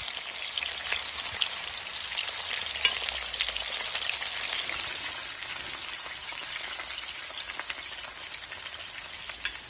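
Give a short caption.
Crinkle-cut potatoes frying in hot oil in a wide black pan over a wood fire.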